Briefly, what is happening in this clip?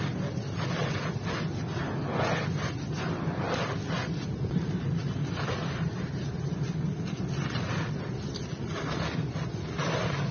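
Hands scooping, squeezing and sifting dry sand mixed with fine crushed-stone grit.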